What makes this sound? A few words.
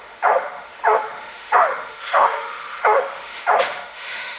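dog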